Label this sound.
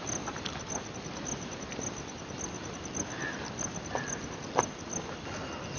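insect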